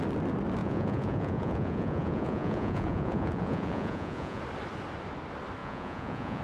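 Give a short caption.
High-rise tower collapsing in an explosive implosion demolition.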